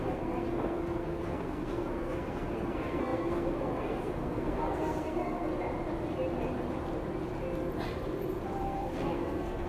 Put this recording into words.
terminal ambience in the evening. last domestic planes departing and arriving. some passengers passing by, announcements and sounds from vending machines, movable walkway and aid car. (roland r-07)